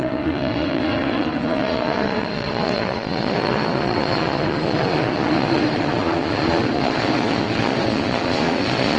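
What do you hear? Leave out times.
Airbus A321XLR airliner flying past overhead and climbing away, its twin turbofan jet engines running with a steady jet roar. A phasing whoosh runs through it, its pitch slowly bending down and back up as the aircraft moves across the sky.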